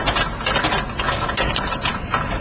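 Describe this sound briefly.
Yellow Jacket ratchet wrench clicking as it is worked back and forth on the hex stem of an air-conditioner service valve, turning the valve open.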